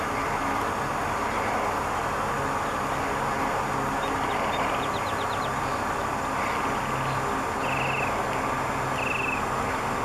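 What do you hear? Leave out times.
Airbus A350-900's Rolls-Royce Trent XWB jet engines running at taxi power, a steady whine over a hiss.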